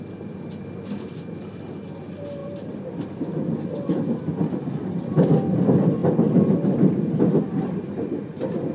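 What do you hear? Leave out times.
Cabin noise of a 200 series Shinkansen heard from inside the passenger car: a steady low rumble of the wheels on the rails.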